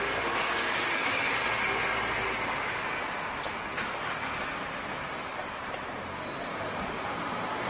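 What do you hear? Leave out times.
Road traffic on a town street: a steady wash of vehicles.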